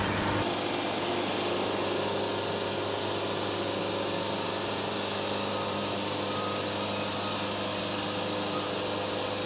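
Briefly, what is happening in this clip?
Wood-Mizer LT70 bandsaw sawmill running on its diesel engine, the band blade cutting through a walnut log: a steady mechanical noise with a low hum.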